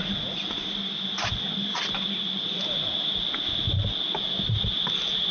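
A steady, high-pitched insect drone, with a few low thumps of footsteps climbing concrete steps about four seconds in.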